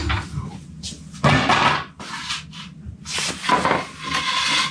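About five short scrapes and knocks, spaced unevenly: things being shifted about and set down on a concrete garage floor.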